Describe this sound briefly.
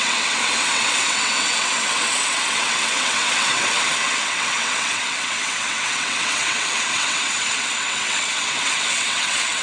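Kamov coaxial-rotor helicopter running on the ground, its turbine engines giving a steady rush with a high whine that climbs slowly in pitch as the engines speed up.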